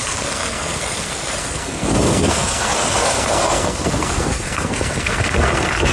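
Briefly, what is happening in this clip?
Wind rushing over the microphone while skis hiss and scrape across groomed spring snow.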